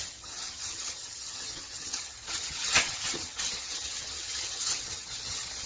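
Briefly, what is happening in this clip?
Plastic packaging crinkling and rustling as bags of metal mounting brackets and a sheet of foam wrap are handled and pulled apart, with scattered sharp clicks and taps from the parts and box.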